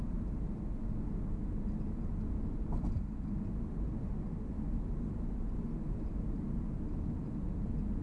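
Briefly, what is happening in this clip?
Tyre and road noise heard from inside a car cruising on a concrete bridge deck: a steady low rumble.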